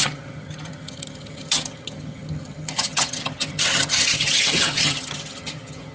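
Clear plastic protective film peeled off a replacement laptop battery and handled, a scatter of crinkling, crackling rustles and clicks that is busiest about four to five seconds in, over a faint steady hum.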